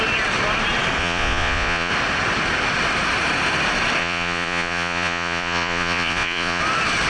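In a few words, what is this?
river rapids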